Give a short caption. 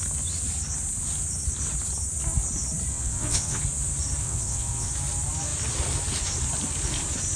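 Steady high-pitched chorus of insects.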